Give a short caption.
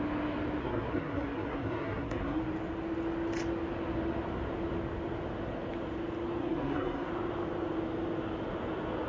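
Twin jet engines of a Boeing 777 freighter at takeoff thrust during the takeoff roll and lift-off. A steady loud jet noise carries whining tones that slowly fall in pitch.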